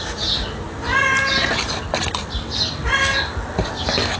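Two short animal calls, each rising then falling in pitch, about a second in and again about three seconds in. Near the end come a few light clicks of a spoon and fork against a foil tray.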